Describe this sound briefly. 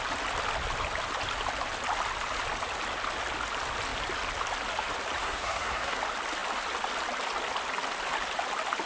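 Small stream running and trickling over rocks, a steady rushing.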